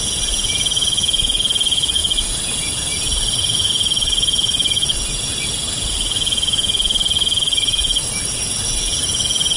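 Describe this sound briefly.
Crickets trilling at night.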